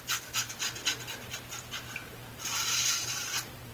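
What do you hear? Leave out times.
3D-printed injector safety razor with a Schick injector blade scraping through lathered stubble: faint, quick scratchy strokes in runs.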